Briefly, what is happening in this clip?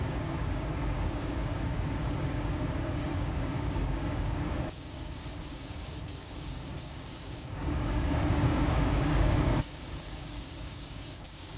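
Gravity-feed paint spray gun hissing steadily as compressed air atomises clear coat onto a car body panel.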